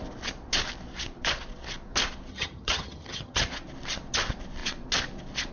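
A deck of tarot cards being shuffled by hand: a steady run of short card slaps, about two a second.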